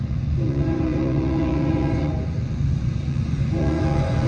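CSX diesel freight locomotive sounding its multi-chime air horn over the low rumble of its engines: a long blast, then a short blast near the end, part of the long-long-short-long pattern sounded for a road crossing.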